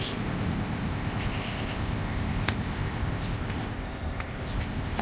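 Steady low rumble of distant road traffic, with one sharp click about halfway through.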